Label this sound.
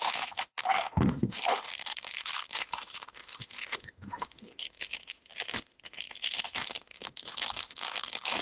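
plastic wrapper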